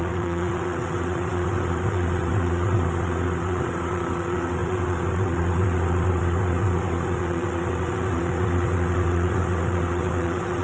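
Steady low machinery hum with a faint even hiss and two faint steady tones above it, unchanging throughout: the background drone of the ship's machinery space.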